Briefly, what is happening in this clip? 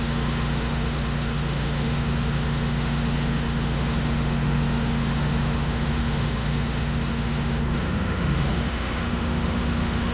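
Pressure-washer spray hissing steadily against a semi-truck's wheels and chassis, over the constant hum of an engine.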